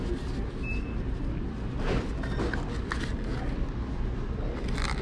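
Paper sandwich wrapper and cardboard potato container being folded and crumpled by hand: a few short crinkles and rustles about two, three and five seconds in, over a steady low background rumble.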